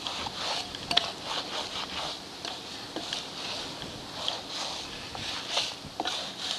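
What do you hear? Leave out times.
Rat's-tail wheel brush scrubbing the soapy spokes and rim of a dirt bike's rear wheel: uneven brushing strokes with occasional light clicks as the bristles catch on spokes.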